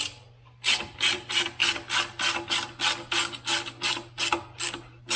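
Hand socket ratchet clicking rapidly and evenly as it is worked back and forth to undo a bolt on a motorcycle's factory exhaust mounting. After a couple of single clicks, the steady run of clicks starts about half a second in.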